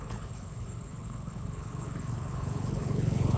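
A vehicle engine running close by, its low pulsing sound growing louder toward the end as it draws near.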